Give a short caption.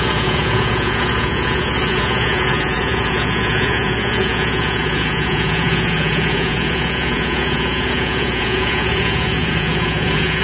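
Pressure washer running steadily, its engine hum under the constant hiss of water from a flat surface cleaner being pushed over wet stone paving.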